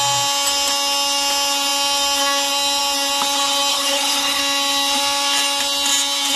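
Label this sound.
oscillating multi-tool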